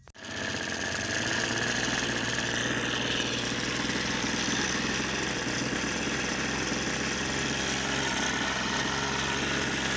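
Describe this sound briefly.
Small engine of a radio-controlled model airplane running steadily at low speed.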